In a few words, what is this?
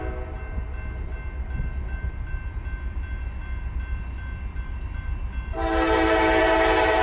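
train horn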